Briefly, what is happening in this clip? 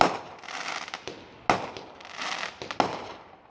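Aerial fireworks going off in quick succession: many sharp bangs, each ringing on briefly as it fades.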